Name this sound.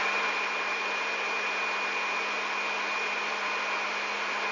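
blender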